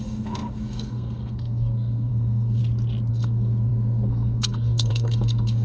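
A person biting into a chicken wrap and chewing, with small wet mouth clicks, thicker near the end. Under it runs a steady low hum that grows louder about one and a half seconds in.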